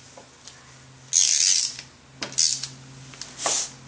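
Hand ratchet with a swivel and 10 mm socket snugging intake manifold bolts: three bursts of rapid pawl clicking, the first and longest about a second in.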